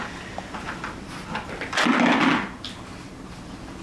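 A coin dropped into a small metal coin-counting bank: quiet handling, then one loud clattering clink about halfway through.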